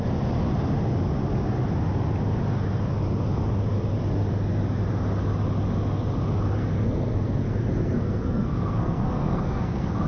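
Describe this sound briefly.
Steady drone of a jump plane's engine and propeller, heard from inside the cabin over a rush of air noise.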